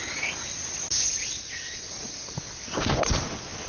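Insects buzzing in a steady, high-pitched drone, with a loud swell about a second in. A couple of short sharp clicks come about three seconds in.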